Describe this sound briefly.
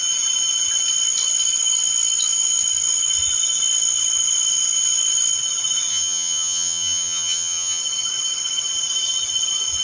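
Chorus of night insects chirring steadily in several high, unbroken tones.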